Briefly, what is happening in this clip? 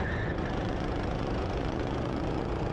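Go-kart engine running under load.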